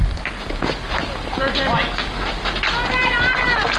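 Street hockey play on an asphalt court: scattered sharp knocks and clacks of sticks and ball, with players' running steps. Voices call out from the players and crowd, with one drawn-out shout near the end.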